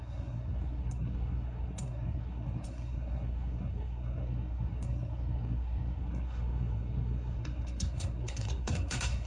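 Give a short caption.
A steady low mechanical hum runs throughout.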